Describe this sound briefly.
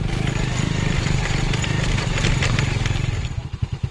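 Small motorcycle engine running as it is ridden over a rough dirt track, heard from the rider's seat.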